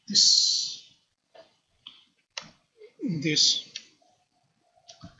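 A man's voice saying "this" twice, hesitantly, with a few faint short clicks in the pause between.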